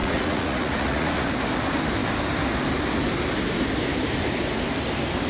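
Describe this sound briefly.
Steady rush of whitewater: the Ausable River pouring over falls and through rocky rapids.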